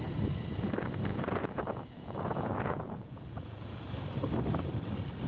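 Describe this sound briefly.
Wind buffeting the microphone in uneven gusts over the low rumble of a vehicle travelling along a gravel road.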